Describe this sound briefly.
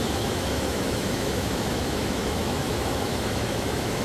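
KiHa 183 diesel multiple unit running along the platform as it pulls in, its engines and wheels giving a steady loud rumble.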